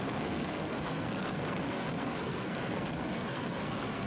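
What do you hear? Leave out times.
Kerala vedikkettu fireworks barrage.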